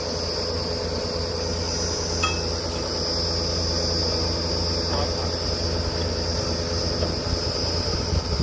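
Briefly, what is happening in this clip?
Truck-mounted borewell drilling rig running steadily, its engine giving a constant low hum.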